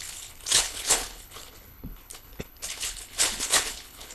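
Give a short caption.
Red foil wrappers of 2019 Panini Prizm Football hobby packs being torn open and crumpled by hand.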